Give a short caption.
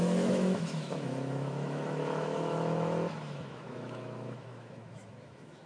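Renault 5 GT Turbo four-cylinder turbo engines revving hard as two cars accelerate past.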